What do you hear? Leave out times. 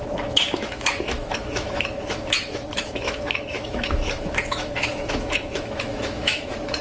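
Close-miked eating of crunchy hard-shell tacos: a long run of crisp crackles from biting and chewing the shells, with two brief murmurs from the eater and a steady hum underneath.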